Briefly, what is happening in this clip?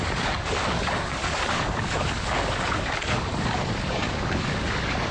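Constant wind buffeting the microphone over water rushing and splashing along the hull of an RS600 trapeze dinghy beating to windward at speed. The sound is steady and loud throughout, with quick gusty flutters.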